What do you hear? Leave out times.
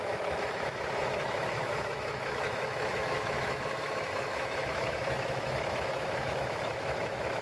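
Cummins ISX 14.9 L inline-six diesel engine of a Peterbilt 386 semi truck idling steadily, heard from the open engine bay, with a steady high whistle over the engine note.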